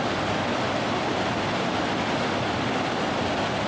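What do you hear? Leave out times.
River rapids rushing steadily, the water breaking white across the river's width: a loud, even rushing.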